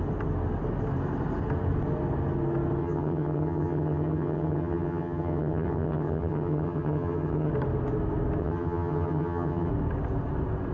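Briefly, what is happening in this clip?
City bus driving along, heard from inside the cabin: steady engine and road noise, the engine's hum rising and falling in pitch as the bus speeds up and slows, with a few light clicks and rattles.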